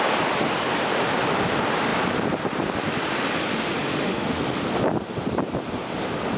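Ocean surf breaking on a sandy beach, a steady rush of waves mixed with wind buffeting the microphone.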